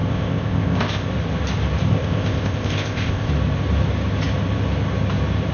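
Steady low hum of a kitchen extractor hood fan running over the gas range, with a few faint light clicks and taps.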